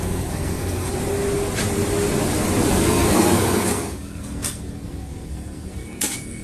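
A bus engine running with a steady low hum that drops to a quieter level about three and a half seconds in. A few sharp clicks cut across it, the loudest near the end.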